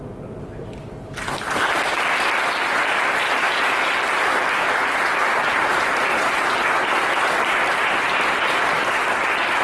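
Audience applause, breaking out suddenly about a second in and holding steady.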